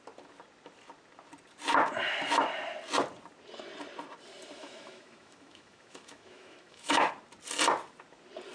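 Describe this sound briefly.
Kitchen knife dicing a red onion on a wooden cutting board: sharp knocks of the blade on the board, coming irregularly in short runs of one to four strokes with quieter pauses between.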